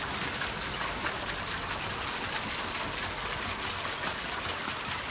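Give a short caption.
Small dog paddling in a shallow swimming pool: steady light splashing and lapping of water with many small quick splashes.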